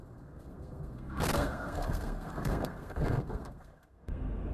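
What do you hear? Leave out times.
Car collision heard from inside the dashcam car.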